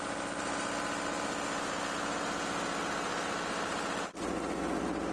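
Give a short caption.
Engine-driven Instaprime vacuum-assisted self-priming pump running steadily while its suction hose draws water and air from a small, shallow sump.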